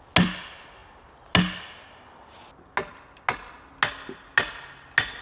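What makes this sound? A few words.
axe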